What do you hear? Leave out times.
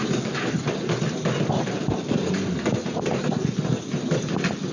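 Dogs' claws clicking and scrabbling on a tile floor as they scramble after a toy, in faint irregular taps.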